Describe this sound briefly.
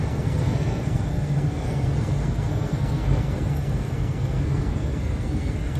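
A yellow Lisbon funicular tram car rolls past close by on its street rails.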